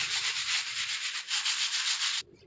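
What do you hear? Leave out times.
Gypsum-board strip being sanded or rubbed along its edge by hand: a few short scrapes and taps.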